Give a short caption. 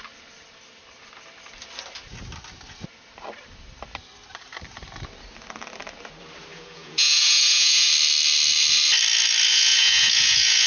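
Woodworking power tools working plywood in short bursts.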